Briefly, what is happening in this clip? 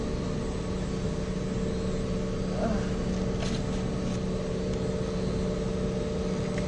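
Steady hum of a walk-in produce cooler's refrigeration and fans, a few constant tones over an even rush of air.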